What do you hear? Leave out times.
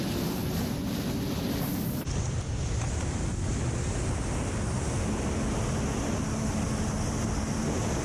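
Snowmobile running along at speed, its engine partly buried under loud, steady wind buffeting the on-board microphone.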